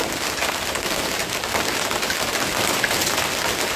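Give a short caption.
Steady rain falling.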